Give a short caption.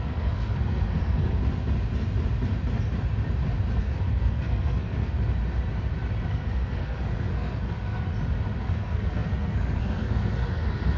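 Freight train cars rolling past, with a steady low rumble of steel wheels on the rails.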